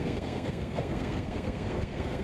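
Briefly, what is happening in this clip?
Wind rushing over a camera mounted outside a moving car, with tyre and road noise: a loud, steady rumble.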